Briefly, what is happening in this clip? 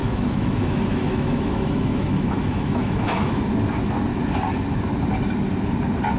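Komatsu tracked hydraulic excavator's diesel engine running steadily as it digs out a road.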